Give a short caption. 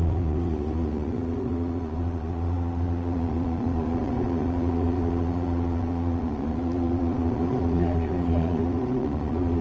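Cummins ISC diesel engine of a 2001 New Flyer D30LF city bus, with its Allison automatic transmission, heard from inside the bus.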